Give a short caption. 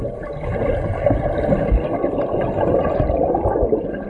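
Diver breathing underwater through a scuba regulator: short hisses on the inhale and long rushes of exhaled bubbles.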